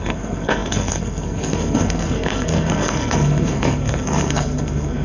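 Scissors cutting into a parcel's black plastic wrapping and packing tape: plastic crinkling with a few sharp snips.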